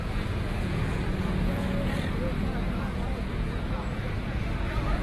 Minquan E. Rd., Songshan Dist. - At the intersection
At the intersection, Traffic Sound, The crowd waiting to cross the road, Binaural recordings, Zoom H4n + Soundman OKM II
Taipei City, Taiwan, 20 January 2014